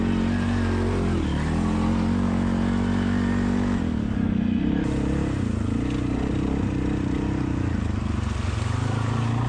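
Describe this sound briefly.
ATV engine running under changing throttle, its pitch rising and falling as the quad speeds up and slows.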